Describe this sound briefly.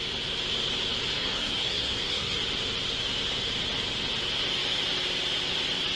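Belt-driven coffee huller running, dry parchment coffee being rubbed and hulled inside it with a steady hissing grind, over the steady hum of the small single-cylinder diesel engine that drives it.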